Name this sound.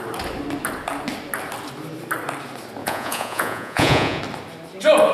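table tennis ball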